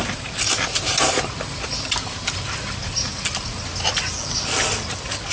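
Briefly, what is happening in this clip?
Two people eating noodles: slurping and chewing, with scattered sharp clicks of chopsticks and spoons against ceramic bowls.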